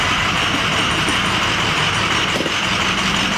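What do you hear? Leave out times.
Ford 6.0-litre Power Stroke V8 diesel idling steadily, running rough because cylinders 6 and 8 are not firing and cylinders 2 and 4 are weak, a misfire traced to the injectors.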